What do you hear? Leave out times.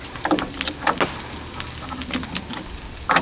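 Plastic water jug being handled as its white spout is fitted: scattered small clicks and taps of hard plastic.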